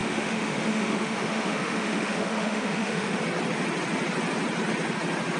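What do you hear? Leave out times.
Deutz 620 V12 engine running loud and steady, a dense mechanical noise without a clear beat.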